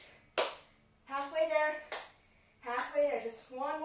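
A single sharp clap about half a second in, then a woman's voice in three short wordless bursts, the sound of exertion mid-workout.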